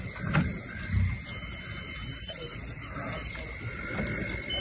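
A multimeter's continuity beeper sounds a steady high tone for about two seconds and starts again near the end, because the energised automotive relay's switch contacts have closed and its pass-through circuit is conducting. A faint click comes about half a second in.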